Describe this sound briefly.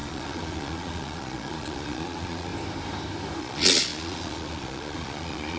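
Steady low mechanical hum in the background.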